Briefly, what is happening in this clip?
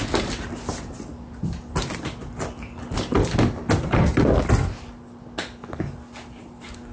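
Large plastic pirate ship prop being handled and fitted together: irregular clusters of knocks, bumps and scraping as the hull halves are pushed and squeezed into place. A faint steady hum runs underneath.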